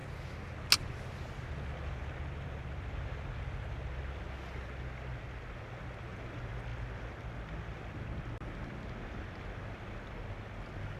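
Steady rush of river water, with a low wind rumble on the microphone underneath. A single sharp click about a second in.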